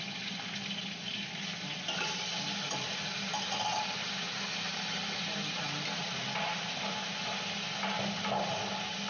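Chicken pieces sizzling as they sauté in a pot with garlic, a steady frying hiss, with a few short knocks and scrapes of a utensil stirring the pot.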